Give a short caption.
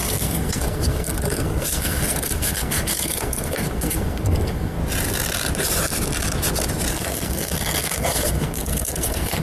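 Scissors cutting through a folded sheet of paper along a drawn bat-wing outline.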